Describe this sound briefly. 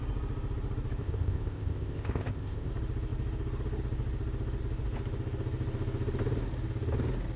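ATV engine, the Yamaha Kodiak 700 used to tip the overturned machine back up, running steadily.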